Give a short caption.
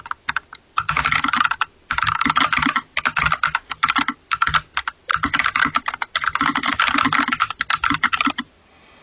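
NuPhy Air60 low-profile mechanical keyboard being typed on: runs of fast keystrokes broken by short pauses.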